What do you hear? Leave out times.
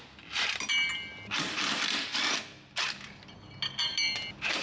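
Metal hand tools clinking and clattering against concrete and the steel mower frame.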